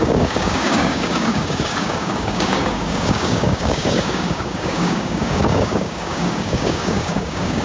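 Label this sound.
freight train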